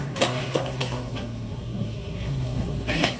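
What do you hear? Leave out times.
Empty logging truck's diesel engine running as the truck moves off.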